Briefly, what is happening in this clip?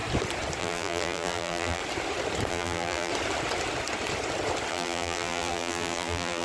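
Heavy rain falling on a flooded street, with a steady hiss of water splashing and running over the pavement.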